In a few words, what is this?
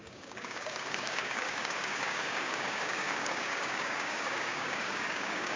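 applause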